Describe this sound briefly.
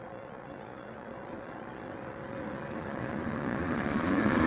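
Southern Class 377 electric multiple unit passing over a level crossing.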